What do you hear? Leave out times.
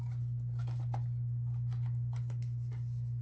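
A cardboard smartphone box being opened and the phone taken out: scattered light clicks and scrapes of handling, over a loud, steady low hum.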